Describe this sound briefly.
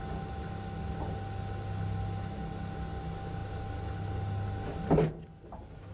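Old Bassetti traction elevator, refurbished by Timan, running with a steady hum and a thin whine.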